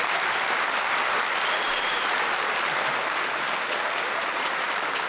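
Theatre audience applauding, a dense steady clapping that eases off slightly near the end.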